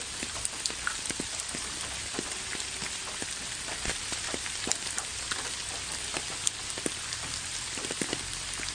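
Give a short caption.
Steady rain falling on a wet asphalt road: a constant hiss dotted with many separate drop ticks.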